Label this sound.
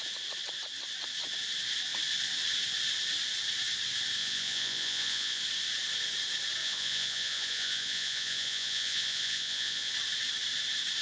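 insects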